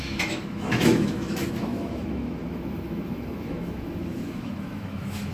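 Elevator car in operation: a steady low rumble, with a few knocks and one louder thump about half a second in.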